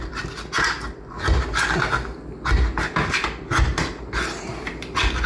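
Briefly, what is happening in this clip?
Metal spoon scraped hard and repeatedly against the rim of a tuna can's lid to cut it open, in irregular scraping strokes.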